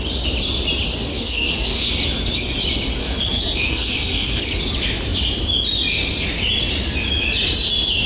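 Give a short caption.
A dense chorus of small birds chirping and twittering continuously, many calls overlapping, over a low steady background rumble.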